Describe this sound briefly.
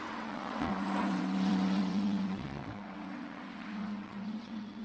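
Porsche 991 GT2 RS's twin-turbo flat-six passing close on track.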